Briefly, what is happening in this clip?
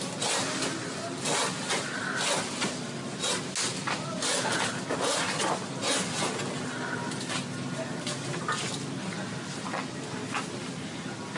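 Hand saw cutting into a small tree trunk.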